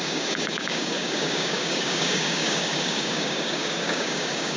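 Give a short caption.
Steady rushing noise of sea surf breaking against rocks below.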